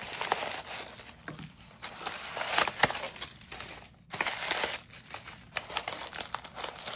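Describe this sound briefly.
Crumpled brown kraft packing paper crinkling and rustling as it is pulled out of a cardboard shipping box, with bits of cardboard tearing. The crackling is continuous and irregular, with many sharp crackles throughout.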